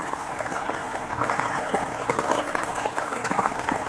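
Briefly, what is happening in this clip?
Light rain pattering steadily: a soft wet hiss with many small drop ticks.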